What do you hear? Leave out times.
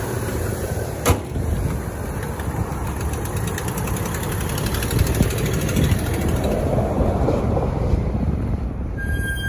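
2009 Dodge Dakota pickup's engine running steadily at idle under the open hood.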